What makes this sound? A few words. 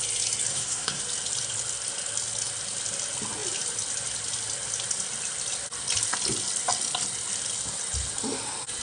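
water tap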